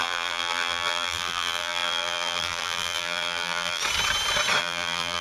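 Cordless drill driving a hand-held ice auger, boring a hole through lake ice. The motor whine wavers up and down in pitch as the load changes, over a steady grinding noise.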